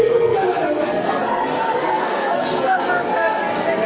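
Many women's voices praying aloud at once, overlapping into a dense, steady babble with no single voice standing out: a congregation confessing its sins aloud together.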